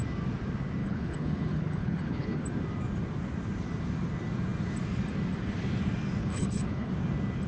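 Goldcrest giving short, very high, thin call notes, scattered irregularly, with two louder ones about six and a half seconds in. Under them runs a steady low rumble.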